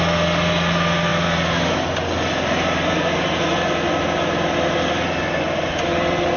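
Kubota rice combine harvester's diesel engine running steadily as the machine crawls on its tracks through deep paddy mud, its note shifting about one and a half seconds in.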